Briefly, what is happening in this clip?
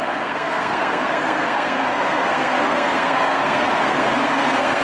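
Rubber-tyred Sapporo Subway train running into a station, its tyre and running noise building up as it approaches.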